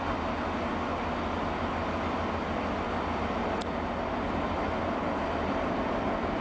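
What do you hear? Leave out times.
A Class 66 diesel-electric locomotive, with its two-stroke V12 engine, hauling a freight train through a station: a steady engine drone that grows slowly louder as it approaches and passes close by.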